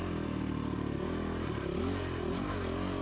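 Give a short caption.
Dirt bike engine revving up and down without pause, its pitch rising and falling with the throttle as it is ridden over technical single track.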